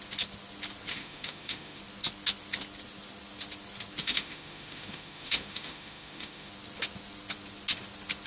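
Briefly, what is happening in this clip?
Scattered small sharp clicks and ticks of hand wiring work: an automatic wire stripper snapping on wires and the wires and tools being handled, at irregular intervals over a faint steady hum.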